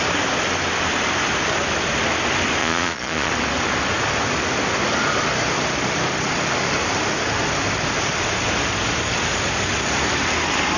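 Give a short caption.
Steady city street traffic noise: cars and vans driving past with a low engine rumble that swells and fades as they go by.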